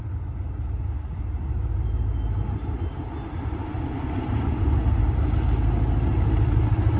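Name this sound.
diesel locomotive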